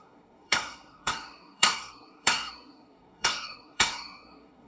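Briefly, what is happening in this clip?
Repeated sharp metal-on-metal strikes, each ringing briefly after the blow.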